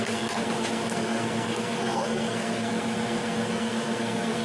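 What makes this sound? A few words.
plastic parts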